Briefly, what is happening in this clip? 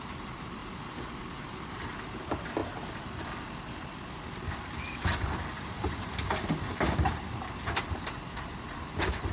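Garbage truck running steadily.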